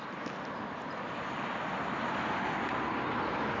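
Road traffic noise: a steady rushing that slowly swells louder over the first three seconds or so, as a vehicle approaches.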